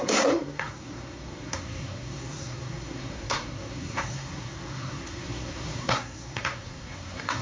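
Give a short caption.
Plastic parts of a hanging chicken feeder being handled and fitted together.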